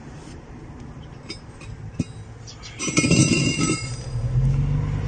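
Light metallic clinks and a brief clatter, followed by a low steady hum that starts near the end.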